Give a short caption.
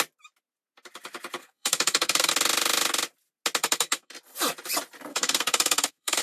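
Cordless impact driver driving screws into the plywood riser deck in several short bursts of fast hammering clicks.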